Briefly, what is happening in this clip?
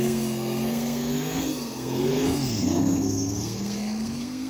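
Race-built GMC pickup's engine revving hard over and over.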